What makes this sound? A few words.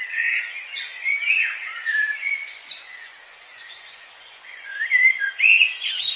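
bird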